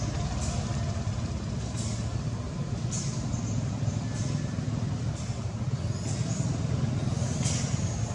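Steady low outdoor rumble, such as distant traffic or wind on the microphone, with a few brief high-pitched ticks or chirps scattered through it.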